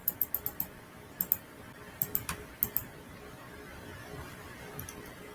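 Computer mouse clicking: a quick run of about six clicks, then clicks in pairs every second or so, fainter near the end.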